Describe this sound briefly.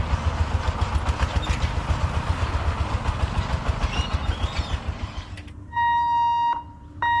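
Road traffic crossing the tracks: a loaded lorry's diesel engine and other vehicles running.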